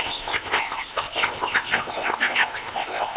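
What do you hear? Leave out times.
A flock of chickens clucking and calling, many calls overlapping.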